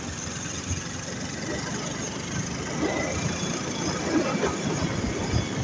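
Motorcycle engine running steadily while riding up a paved hill road, a continuous low drone under road noise.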